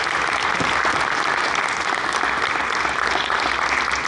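Wedding guests applauding steadily, a dense clatter of many hands clapping.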